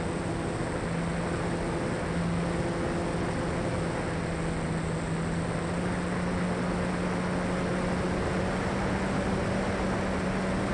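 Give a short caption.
Flyzone Beaver RC model plane in flight, heard from the airframe: the electric motor and propeller give a steady whine that shifts a little in pitch now and then with throttle, over the rush of wind.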